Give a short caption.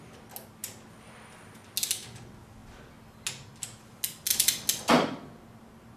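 Ratcheting torque wrench tightening nuts on a K-Series waterjet pump's seal head: irregular sharp metal ratchet clicks.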